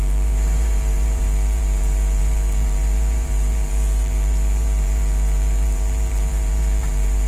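Steady electrical mains hum with a ladder of overtones and a thin high whine above it, unchanging throughout, with a faint click or two.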